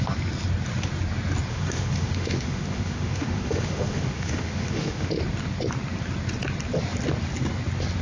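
Boxer dog gnawing on a bully stick: irregular wet chewing clicks and smacks from its mouth.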